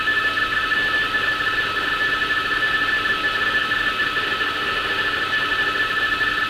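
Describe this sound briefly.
Radioteletype (RTTY) signal from an HF shortwave receiver's speaker: a continuous two-tone warble as the transmission shifts rapidly between two close pitches, over steady band hiss. It is a navigational warning broadcast being received and decoded.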